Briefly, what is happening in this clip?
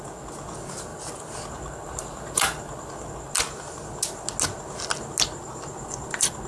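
Clear glitter slime being pressed and poked by hand, giving sharp, irregular pops and clicks, a couple of dozen spread unevenly, over a faint steady hiss.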